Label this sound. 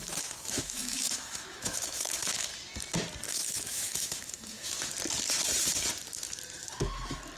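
packaging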